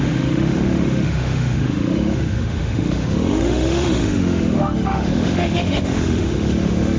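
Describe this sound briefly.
Off-road motorcycle engine running under way on a dirt trail, heard from the rider's helmet camera.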